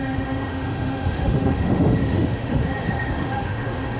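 Freight train of open-top hopper cars rolling past: a steady rumble of steel wheels on rail with thin, steady squealing tones over it. A louder rattle swells and fades a little past one and a half seconds in.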